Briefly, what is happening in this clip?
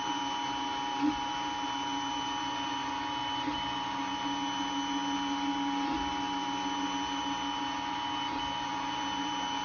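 MakerGear M2 3D printer running, its motors and cooling fans giving a steady whine.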